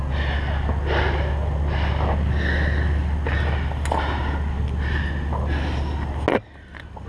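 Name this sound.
breathing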